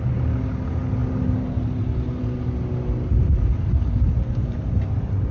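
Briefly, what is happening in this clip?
Mercedes C63 AMG's V8 idling with a steady, deep exhaust rumble.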